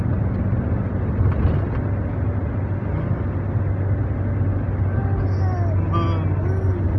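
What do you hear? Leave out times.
Steady low drone of a Toyota car's engine and tyre noise heard inside the cabin while driving.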